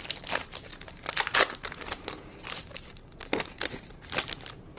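Foil wrapper of a 2018 Topps Big League baseball card pack crinkling and tearing as it is pulled open by hand, an irregular run of sharp crackles.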